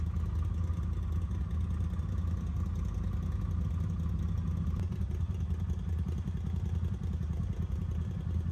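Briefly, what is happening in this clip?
Side-by-side UTV engine running steadily while driving a trail, a constant low drone without big revs.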